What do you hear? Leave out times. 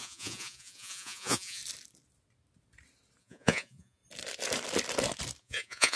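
Plastic shrink wrap being peeled and torn off a Funko Soda collectible can, with crackly crinkling.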